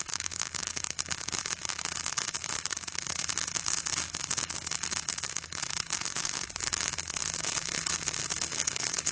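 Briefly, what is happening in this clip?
Moby Dick ground fountain firework spraying sparks.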